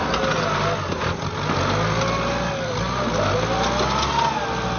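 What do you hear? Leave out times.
Heavy diesel engines of a dump truck and a tractor running.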